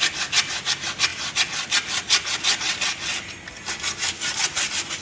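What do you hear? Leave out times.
Sandpaper rubbed by hand over the metal oil-pan sealing surface of a 2010 Ford F-150's 4.6 V8, cleaning it before the new gasket goes on. The strokes are quick and back-and-forth and come in several bouts.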